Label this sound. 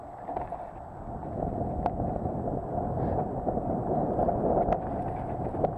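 mountain bike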